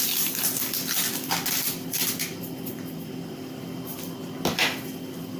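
Kitchen handling noises: a small paper packet of citric acid crinkling as pinches are sprinkled into a plastic bowl and the packet is put down on a saucer, then a single sharp tap about four and a half seconds in. A steady low hum runs underneath.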